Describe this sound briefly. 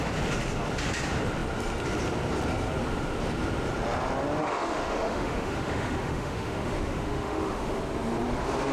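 Subway train moving through the rail yard: a steady rumble of wheels on rail.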